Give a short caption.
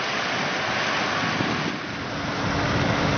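Water churning and rushing in a workboat's propeller wash alongside its hull.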